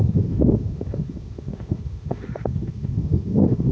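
Wind rumbling on a phone's microphone, with scattered knocks and rustles from handling and walking.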